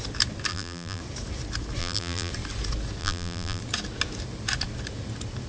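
Small irregular clicks and ticks of metal tweezers against wires and the plastic housing inside an opened JBL Flip 4 speaker as the wires are routed and tucked into place.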